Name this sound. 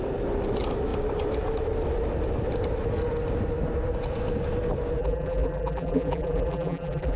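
electric motor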